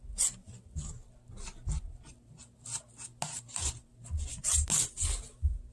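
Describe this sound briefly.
Metal palette knife scraping soft, lightweight air-dry clay across a board and onto a tin can.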